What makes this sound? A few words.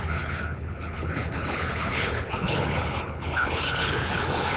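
locomotive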